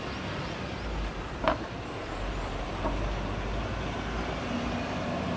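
A vehicle engine running with a steady low rumble, and one sharp click about one and a half seconds in.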